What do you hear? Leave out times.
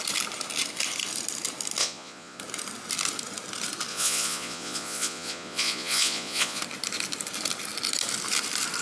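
Thin gold-foil lace netting crinkling and crackling as it is gently unfolded by hand: a run of many small, sharp crackles.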